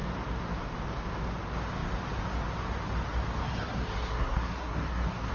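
Steady low hum and rumble of a room air conditioner, unchanging throughout.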